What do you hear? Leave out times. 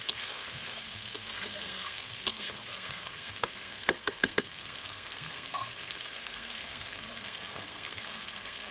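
Duck meat frying in spice masala in an aluminium kadai, sizzling loudly while a spatula stirs and scrapes it, with sharp clicks of the spatula against the pan.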